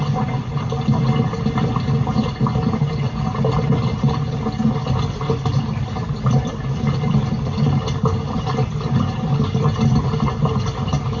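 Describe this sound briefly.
Water draining steadily out of a stainless steel kitchen sink through a fully opened twist-and-seal basket strainer: a continuous rush of water down the drain, flowing freely with no sign of the strainer closing.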